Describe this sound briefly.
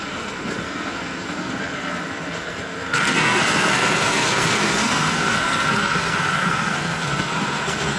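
Hornby OO-gauge model A4 Pacific locomotive pulling coaches along the track: a steady whirring of its electric motor and rolling wheels.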